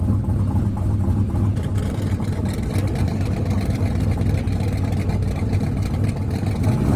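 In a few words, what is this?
pickup engine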